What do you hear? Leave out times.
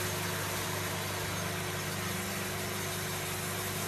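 Wood-Mizer LT70 portable band sawmill running: its engine runs steadily under the hiss of the band blade cutting as the saw head travels along the log.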